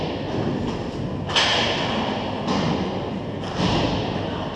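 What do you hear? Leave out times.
Hockey play in a large indoor rink: a string of sharp stick-and-puck impacts.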